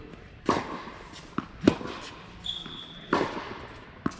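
Tennis rally on an indoor hard court: a tennis ball struck by rackets and bouncing, about five sharp pops spaced a second or so apart. A short high squeak, typical of a sneaker on the court, comes just before one of the hits.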